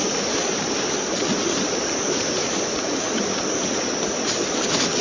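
Insects droning in one thin, steady high tone over an even background hiss of outdoor ambience.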